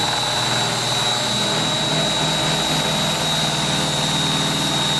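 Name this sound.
drill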